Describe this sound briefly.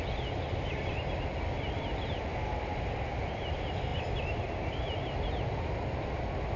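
Wind buffeting the microphone in a steady low rumble, with birds chirping in short repeated bursts over it.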